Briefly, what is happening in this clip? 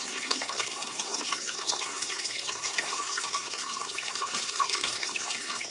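Aquarium filter running in a turtle tank, a steady trickle and splash of water falling into the tank.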